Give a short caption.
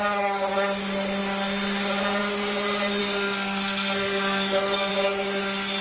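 Makita random orbital sander with 80-grit paper running at a steady, constant pitch, its pad held on the metal pan of an electric skillet with a hiss of grit on the surface. It is sanding the Teflon nonstick coating off down to the stainless steel underneath.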